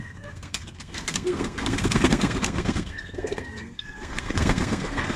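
Domestic pigeons cooing, with splashing and wing flaps as they bathe in a basin of water.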